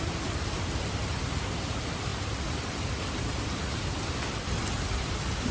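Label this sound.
thunderstorm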